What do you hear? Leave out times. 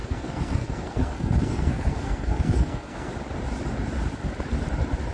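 Gusty wind rumbling on the microphone, rising and falling unevenly.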